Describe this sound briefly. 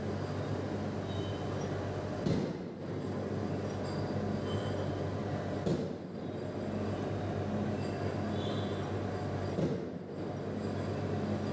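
Forging machine running while it works red-hot steel.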